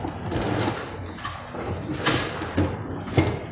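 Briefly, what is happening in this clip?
Hand rubbing and scraping on a plaster of Paris ceiling, in uneven strokes.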